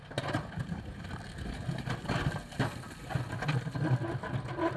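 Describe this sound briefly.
JCB 3DX backhoe loader's diesel engine running, rising under load in several spells as the hydraulics work and dropping back to idle in between. Repeated knocks, scrapes and cracks come from stones grinding against the steel bucket as it digs out rock.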